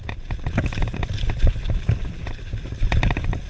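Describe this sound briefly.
Mountain bike ridden fast over a dirt forest singletrack: a steady low rumble of wind and trail vibration on the camera, broken by frequent knocks and rattles as the bike goes over bumps.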